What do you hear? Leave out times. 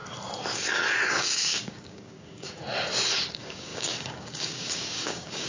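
A person chewing soft cheese-topped momos close to the microphone: quiet wet mouth clicks and smacks.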